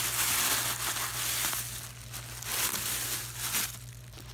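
Thin plastic shopping bag crinkling and rustling as it is lifted out of a cardboard box and handled, with one sharper crackle about two and a half seconds in.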